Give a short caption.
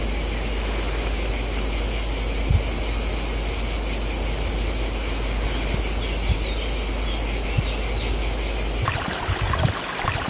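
Steady high-pitched outdoor ambient hiss with a low hum underneath.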